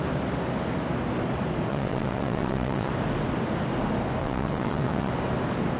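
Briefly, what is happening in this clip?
Steady rushing wind noise buffeting the microphone, unbroken throughout.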